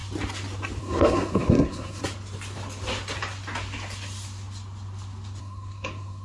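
Cardboard box being handled and turned over in the hands: a few sharp knocks and rustles a second or so in, then faint scattered taps, over a low steady hum.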